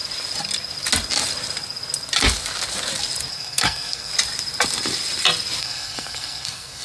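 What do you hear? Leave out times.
A metal hoe blade chopping into dry, clumpy soil in irregular strokes.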